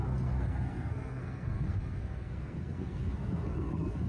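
Tram pulling in alongside the platform: a steady low rumble and hum, with a faint high whine near the end.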